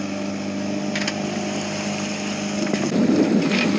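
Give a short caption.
A sailboat's auxiliary engine running at a steady drone while motoring.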